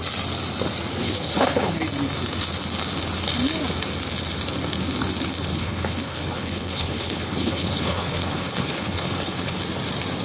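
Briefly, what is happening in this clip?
Food sizzling as it fries in a pan.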